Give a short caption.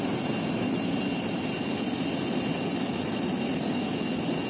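Jet airliner engines running at taxi power: a steady even rumble with a high, unwavering whine over it.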